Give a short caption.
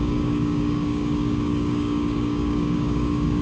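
A steady hum with constant tones over a low background noise, unchanging throughout.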